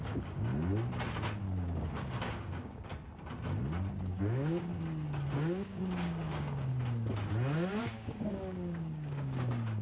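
Car engine revved hard and repeatedly, its pitch climbing and dropping about five times as the car is driven aggressively, typical of drifting.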